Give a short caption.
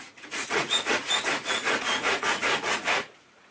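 Hand saw cutting an internal mitre through papered lightweight coving held in a timber mitre jig: quick back-and-forth strokes.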